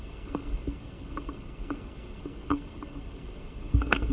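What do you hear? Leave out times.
Light, irregular clicks and taps from a player's footsteps and kit while moving through the building.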